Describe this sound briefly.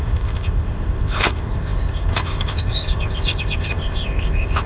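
Small clicks and rustles of fast-food containers being handled while eating, over a low steady hum.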